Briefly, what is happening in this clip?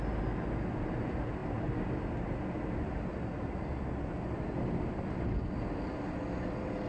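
Steady cab noise from an HGV driving slowly on the move: diesel engine running under the low rumble of the tyres and cab.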